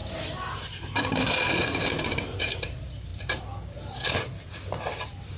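A hand scraping freshly ground rice flour out of the trough of a stone hand mill, the flour sifting down into a dish: faint rustling and scraping, loudest about a second in, with a few light taps later on.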